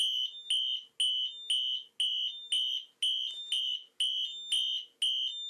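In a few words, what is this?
fire alarm horn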